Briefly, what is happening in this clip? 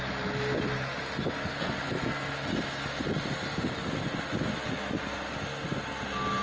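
Caterpillar 247 compact track loader at work: its diesel engine runs steadily while the tracks and bucket clank and knock.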